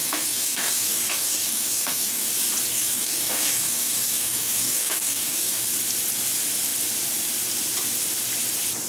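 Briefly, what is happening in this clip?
Chopped onion sizzling as it fries in hot oil in a non-stick pan, the sizzle growing gradually louder.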